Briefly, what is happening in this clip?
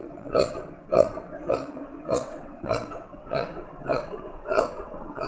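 Large tailor's shears cutting through fabric.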